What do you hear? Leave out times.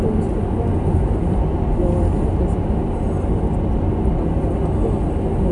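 Steady road and engine noise inside a Toyota Corolla's cabin while driving, with tyres running on a wet, slushy road.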